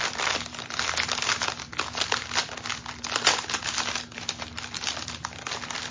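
Plastic wrap crinkling in quick, irregular crackles as hands work open a plastic-wrapped bundle of diamond-painting drill bags.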